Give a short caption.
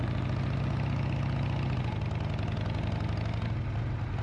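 Motorcycle engine running steadily under way, heard from a camera on the moving bike, with wind and road noise over it on a dirt road.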